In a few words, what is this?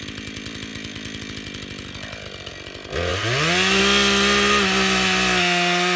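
chainsaw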